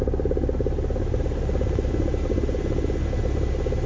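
Cessna 172 Skyhawk's piston engine and propeller running steadily at low taxi power, heard inside the cabin as a loud drone with a fast, even pulsing beat.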